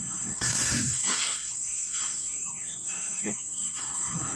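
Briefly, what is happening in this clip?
Steady high-pitched insect drone in the background, with a few light metallic clinks from parts of a backhoe's rear axle hub being handled.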